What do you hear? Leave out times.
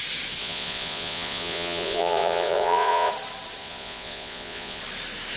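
Steam locomotive chime whistles blowing: a short blast.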